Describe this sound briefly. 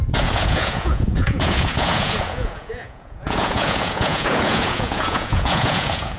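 Rifle shots fired again and again at irregular intervals, some in quick strings. Each is a sharp crack with a short echoing tail.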